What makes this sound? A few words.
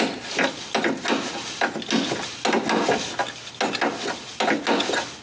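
wrench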